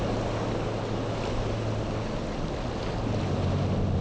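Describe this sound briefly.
Boat engine running through rough water, its pitch dipping and picking back up a few times as the throttle changes, over wind on the microphone and breaking waves.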